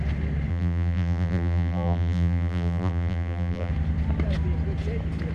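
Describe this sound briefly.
Tennis balls struck by rackets and bouncing on a hard court during a doubles rally.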